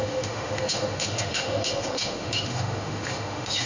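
Metal spoon stirring custard powder into cold milk in a steel bowl, scraping and clicking against the bowl in short, irregular strokes, over a faint steady hum.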